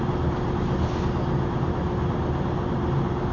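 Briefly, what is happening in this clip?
Steady mechanical hum with a constant mid-pitched tone, unchanging throughout, with a couple of faint clicks.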